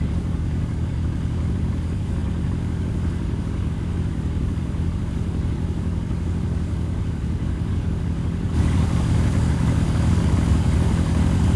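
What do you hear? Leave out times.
Motor vehicle engine sound.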